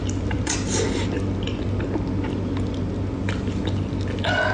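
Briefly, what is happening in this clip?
Wet, sticky squelches and clicks of plastic-gloved hands tearing apart sauce-soaked braised meat.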